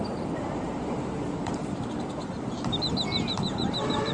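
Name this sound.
volleyball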